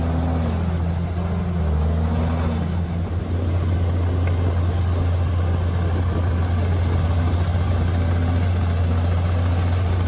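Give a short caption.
Komatsu bulldozer's diesel engine running steadily as it works.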